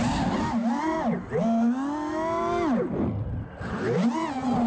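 FPV racing drone's electric motors whining, the pitch swooping up and falling away several times as the throttle is opened and cut.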